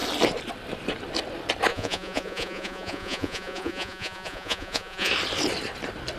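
Eating sounds of a person chewing rice and curry: irregular wet smacking and chewing clicks, several a second.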